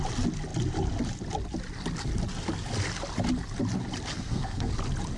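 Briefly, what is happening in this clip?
Wind buffeting the microphone and choppy water slapping and splashing against the hull of a small outrigger boat, a steady rough wash.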